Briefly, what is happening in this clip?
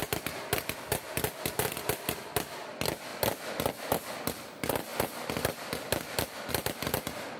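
Aerial fireworks bursting in a rapid, continuous barrage.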